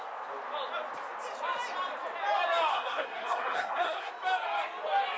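Several men's voices shouting and calling out across a football pitch during play, raised and loud throughout.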